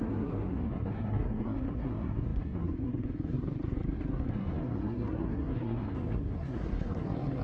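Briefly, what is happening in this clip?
Dirt bike engine revving up and down as the bike is ridden along an off-road trail, the pitch rising and falling with the throttle and gear changes, heard from the rider's helmet over a steady rumble.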